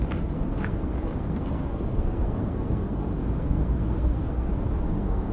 Berlin: Vermessungspunkt Friedelstraße / Maybachufer - Klangvermessung Kreuzkölln ::: 31.01.2012 ::: 02:15
Berlin, Germany, 31 January 2012, 02:15